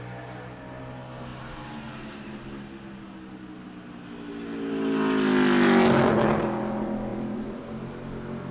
The Milwaukee Mile Raceway
A few stock cars taking practice laps. Olympus LS-10.